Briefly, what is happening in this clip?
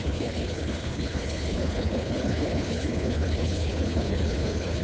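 Freight train's open-top gravel hopper cars rolling past at speed: a steady, loud rumble of steel wheels on rail with rhythmic clickety-clack.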